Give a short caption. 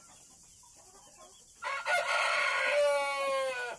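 Chicks peeping almost without pause and a hen clucking now and then around them.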